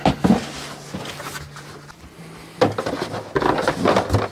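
Handling noise of a Starlink cardboard storage box and its coiled cable being packed: scattered knocks and rustles, the sharpest knock about three seconds in, with a faint low hum in the first half.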